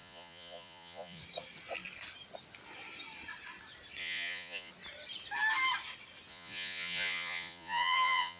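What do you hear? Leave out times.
Chickens calling in a farmyard.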